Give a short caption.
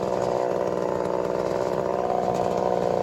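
Gas chainsaw's two-stroke engine running steadily at an even pitch.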